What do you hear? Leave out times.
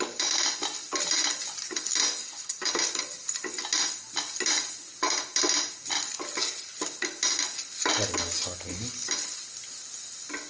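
Sliced onion, garlic and dried red chillies sizzling in oil in a stainless steel pan while a spatula stirs them, scraping the pan bottom in quick, irregular strokes.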